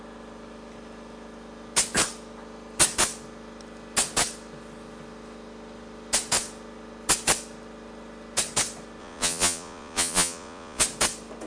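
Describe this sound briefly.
Pneumatic upholstery staple gun stapling padding onto a bed foundation. About ten shots at uneven intervals, each a sharp double snap. A steady machine hum runs underneath.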